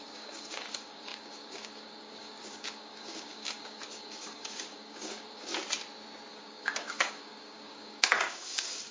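Felt-tip marker writing a label on a plastic vacuum-sealer bag: scattered short scratchy strokes and light taps, with a longer, louder rustle of the plastic near the end.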